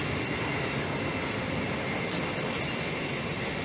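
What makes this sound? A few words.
train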